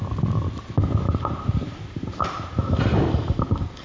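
Handheld microphone being passed from hand to hand through the PA: irregular thumps, knocks and low rumbling handling noise. A faint steady ringing tone runs underneath and stops about two and a half seconds in.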